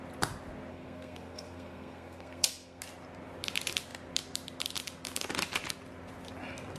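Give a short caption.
Clear plastic shrink-wrap on a phone box being picked and peeled off by hand.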